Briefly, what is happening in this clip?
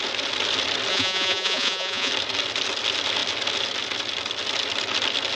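A heavy shower pattering densely on a window and hard surfaces.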